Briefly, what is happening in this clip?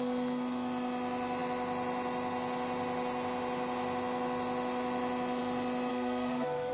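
Steady machine hum of an HVAC plant room's running electric pump motors and variable-frequency drives: a constant low tone with a strong overtone an octave above and several fainter steady tones.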